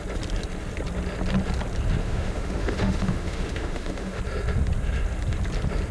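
Mountain bike ride on a dirt trail heard through an action camera's microphone: a steady low wind rumble on the microphone, with scattered clicks and rattles from the bike and tyres over the ground.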